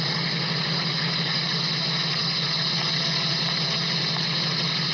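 Steady hiss over a low hum, played back through the small speaker of a handheld voice recorder.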